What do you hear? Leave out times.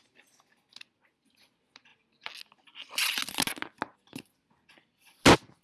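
Handling noise of a laptop and its cable connections being unplugged and rearranged.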